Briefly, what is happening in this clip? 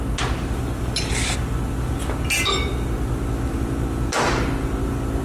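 Metal parts of a clutch spring compressor being loosened and lifted off a UTV secondary clutch.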